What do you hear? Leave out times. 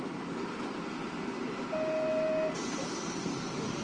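JR Kyushu KiHa 47 diesel railcar with its replacement Komatsu diesel engine idling steadily while standing at a platform.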